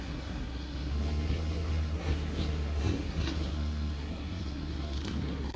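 Longtail boat engine running steadily with a low drone, a little louder from about a second in, with a few short splashes of water.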